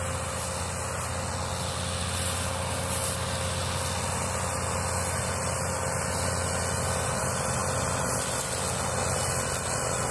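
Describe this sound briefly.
Diesel tractor engines running hard under load, pulling a heavily loaded sugarcane trolley. It is a steady, deep engine drone that grows gradually louder.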